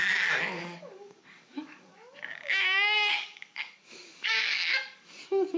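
A baby's high-pitched squeals in a few short bursts, with breathy sounds between them.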